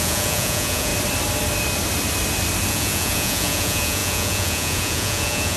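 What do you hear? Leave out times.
Running machinery of a rubber extrusion and vulcanization production line: a continuous, even rush of fans and motors with a low hum and a faint steady high whine. It grows louder.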